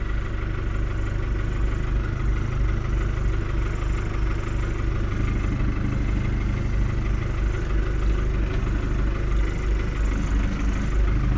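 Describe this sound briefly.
Fiat 80-90 DT tractor's diesel engine running, heard from inside the cab.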